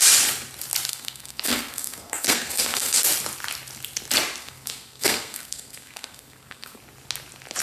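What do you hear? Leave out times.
Hands kneading and pressing a fluffy slime mixed with small foam beads: squishy crackling and popping as trapped air bursts and the beads crunch, in repeated waves with short pauses between presses.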